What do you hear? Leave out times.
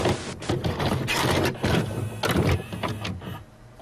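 VHS tape loading in a VCR: a quick run of mechanical clicks and clunks from the cassette mechanism, over a faint tape hiss.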